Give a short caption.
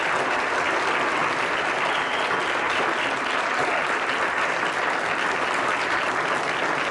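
Audience applauding steadily.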